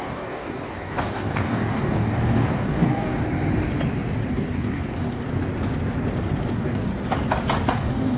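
Two-car CAF light rail train running past over the grade crossing: a steady rolling rumble that comes up about half a second in, with quick clusters of wheel clicks as the trucks cross the rail joints, once near the start and again near the end.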